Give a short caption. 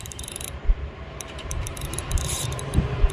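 Spinning reel being cranked to reel in a hooked fish: a run of quick light clicks from the reel, over low thumps from the rod and hands.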